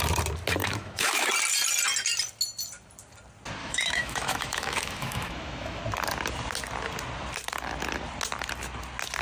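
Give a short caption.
Glass bottles and jars tumbling down concrete steps, clinking and knocking against the edges over and over, with glass breaking.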